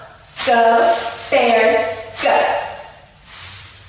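A woman shouting a cheerleading chant, three loud words about half a second, a second and a half and two and a half seconds in. The first and third begin with a sharp rustling clap of pom-poms.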